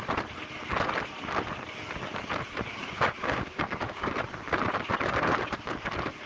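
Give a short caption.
A moving passenger train heard from on board: a steady rattling clatter of wheels and carriage, with some wind noise on the microphone.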